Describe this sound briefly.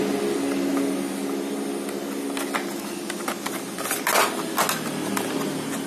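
Plastic blister pack on a Hot Wheels card crackling and clicking as the carded toy is turned over in the hands: a few sharp crinkles.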